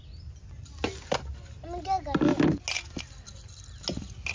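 A series of sharp metallic clinks and jingles, irregularly spaced, with a brief voice about two seconds in.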